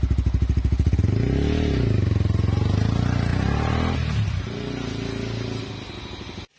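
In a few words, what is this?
motorcycle engine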